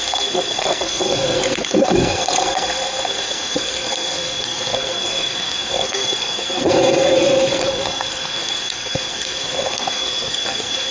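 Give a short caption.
Underwater sound heard through a camera housing.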